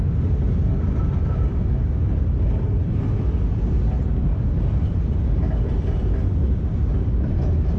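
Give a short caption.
Freight train cars rolling past close by: a steady, loud rumble of steel wheels on rail, with scattered clicks as the wheels cross rail joints.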